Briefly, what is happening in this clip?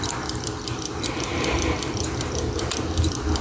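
Close-up ticking of a running mechanical watch movement, the Sicura BFG 158 jump-hour calibre, with occasional sharper clicks of steel tweezers against its metal parts. A steady hum from a clothes dryer runs underneath.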